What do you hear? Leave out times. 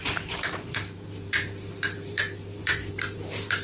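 Small hard toy pieces being handled and set down.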